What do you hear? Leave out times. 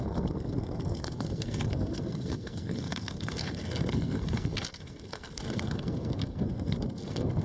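Ice skates gliding and scraping over clear black lake ice, a steady rushing noise with frequent short sharp clicks, overlaid by wind on the microphone.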